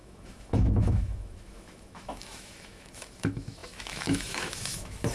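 Handling noise close to the microphone: a heavy, deep thump about half a second in, then rustling and several sharp knocks in the last few seconds.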